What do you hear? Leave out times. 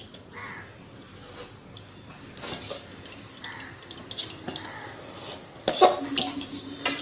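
Metal spatula scraping and clanking against a metal karahi, stirring and scraping up a sticky sesame-and-sugar-syrup mixture for sesame brittle; the stirring is done fast so the cooling syrup does not harden and stick.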